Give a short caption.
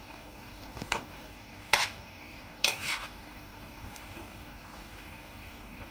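A utensil knocking against a sac pan.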